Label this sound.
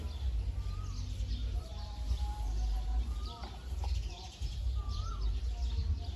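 bird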